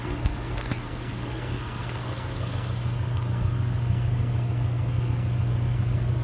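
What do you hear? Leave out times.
Neon tube processing plant running during electrode bombarding.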